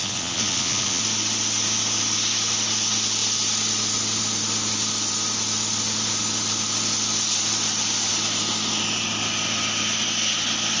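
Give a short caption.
Plasser & Theurer 09-32 CSM continuous-action tamping machine working the track.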